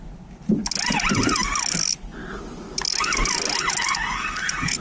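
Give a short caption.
Spinning reel cranked in three short bursts as a hooked fish is wound in toward the boat, with low, faint voices alongside.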